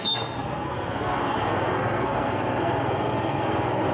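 Steady traffic and road noise on a city street, with a brief high horn toot right at the start.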